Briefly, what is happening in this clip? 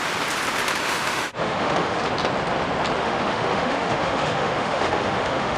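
Steady rain falling, with many small drop impacts on a wet wooden deck railing.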